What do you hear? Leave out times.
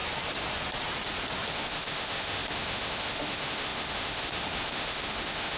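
A few faint, irregular clicks of a stylus tapping on a tablet screen during handwriting, over a steady low hiss.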